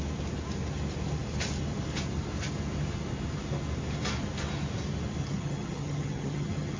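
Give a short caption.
Steady low rumble of a ramen stall kitchen's burners and equipment, with now and then a sharp clink of utensils and strainer baskets.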